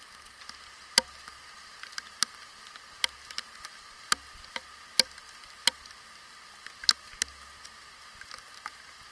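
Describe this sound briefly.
Heavy rain heard from inside an action camera's waterproof housing: a steady muffled hiss, with irregular sharp taps as drops strike the case.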